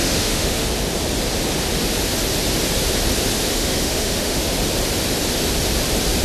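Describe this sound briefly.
Water pouring over a concrete spillway and churning below: a loud, steady rush of noise.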